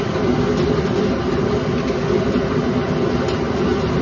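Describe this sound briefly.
Grain mill running steadily, crushing malted barley as it feeds down from the hopper.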